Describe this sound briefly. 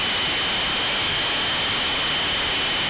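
Onboard sound of an E-sky Big Lama coaxial electric RC helicopter in flight: a high motor and gear whine that wavers slightly in pitch, over a loud steady rush of rotor wash on the camera.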